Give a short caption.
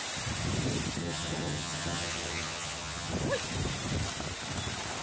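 Heavy rain pouring down steadily, a dense even hiss.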